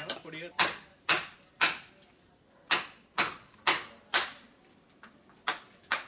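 A mallet strikes a chisel, cutting into a wooden carving held in a vise. The knocks are sharp, about two a second, in three runs of three or four with short pauses between them.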